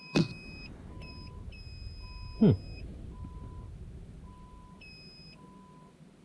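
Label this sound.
warning beeper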